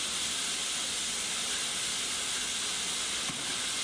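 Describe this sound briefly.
An LNER A4 steam locomotive hisses loudly and steadily as steam escapes.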